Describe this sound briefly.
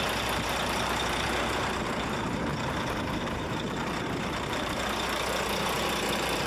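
Volvo FH 440 truck's 13-litre straight-six diesel engine idling steadily.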